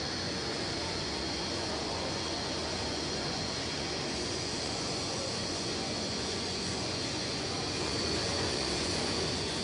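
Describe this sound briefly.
Cucumber processing line machinery running.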